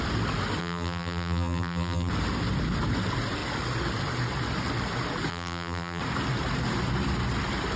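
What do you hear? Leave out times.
Water of a rocky creek rushing steadily over stones and small rapids, with a low, uneven rumble underneath.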